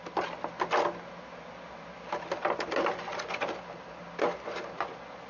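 Light scattered clicks and taps of hard plastic as an action figure and its packaging are handled, with a busier run of them in the middle and two sharper clicks near the end.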